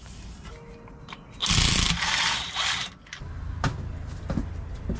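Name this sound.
ratchet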